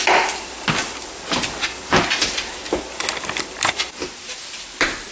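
Several light knocks and clicks, scattered and irregular, of things being handled at a kitchen counter.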